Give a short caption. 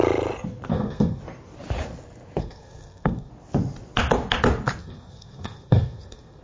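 A man's low, rough groan of frustration.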